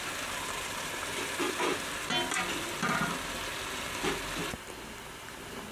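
A sharp metallic knock of a pot lid, then a pot of tomato sauce bubbling and sizzling with a steady hiss. A few ringing metal clinks and knocks of utensil and pot come through the middle. The hiss cuts off suddenly about four seconds in.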